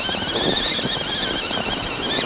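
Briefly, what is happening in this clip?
High whine of an Axial RC rock crawler's electric motor and gears as it drives through snow, the pitch climbing and dropping with the throttle.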